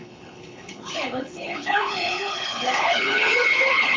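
A young child's voice in high-pitched wordless vocalizing, starting about a second in and turning into long, held, sliding cries in the second half.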